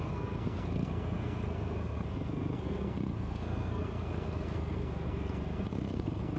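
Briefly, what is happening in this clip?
Dirt bike engine running steadily while the bike rides a rough dirt trail, its pitch shifting a little with the throttle.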